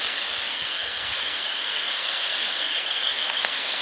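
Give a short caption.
Shallow rocky stream rushing over flat rock ledges and riffles, a steady, even rush of water running strongly.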